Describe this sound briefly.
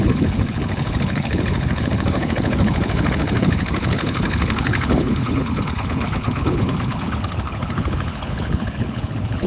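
Single-cylinder diesel engine of a two-wheel walking tractor chugging steadily under load as it hauls a trailer of rice sacks through deep mud.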